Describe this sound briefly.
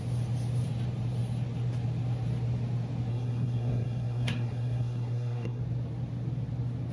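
Steady low machine hum.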